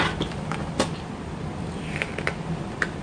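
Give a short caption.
Thick card pages of a spiral-bound desk calendar being turned by hand: soft rustling with a few crisp taps and clicks.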